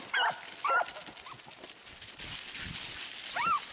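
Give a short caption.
Beagles yelping in short, high cries, about six in two groups, the hound voice given while running a hare's trail.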